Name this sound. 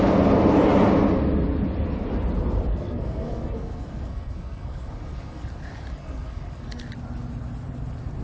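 road traffic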